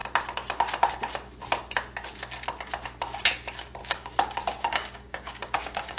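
Metal spoon stirring thick frosting in a stainless steel bowl, scraping and clicking against the bowl's sides in a quick, uneven rhythm.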